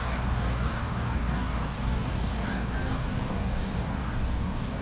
Cianjhen District, Kaohsiung - Primary side
Primary side, Sony PCM D50
高雄市 (Kaohsiung City), 中華民國, 5 April 2012, ~14:00